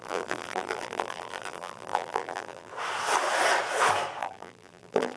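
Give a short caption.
A cardboard box being opened and handled on a countertop.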